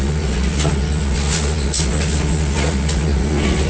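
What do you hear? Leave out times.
Steady low room hum with a few soft knocks and rustles from hands working on a patient lying on a padded treatment table.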